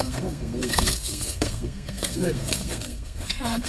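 Indistinct talking voices throughout, with a few short clicks or scrapes between them.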